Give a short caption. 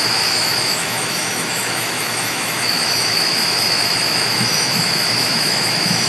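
Night insects, crickets: a steady high trill broken by short gaps.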